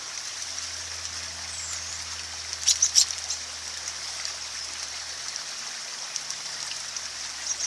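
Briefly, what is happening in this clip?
Small man-made stream trickling steadily over rocks, with scattered short, sharp high chirps and splashes from American robins bathing in it.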